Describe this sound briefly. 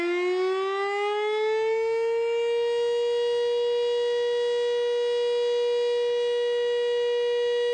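Electromechanical rotor siren winding up.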